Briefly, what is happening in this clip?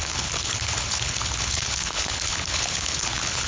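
Freezing rain ticking and pattering on ice-glazed branches: a faint, dense crackle with a steady low rumble underneath.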